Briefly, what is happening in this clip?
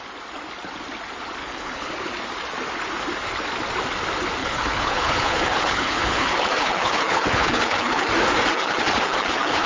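Steady rush and splash of falling water from pool deck jets streaming into a pool.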